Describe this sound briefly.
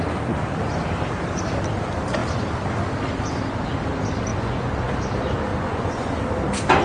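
City street ambience: a steady hum of distant traffic.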